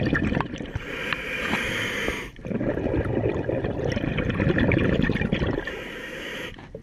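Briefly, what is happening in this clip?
Scuba diver breathing through a regulator underwater.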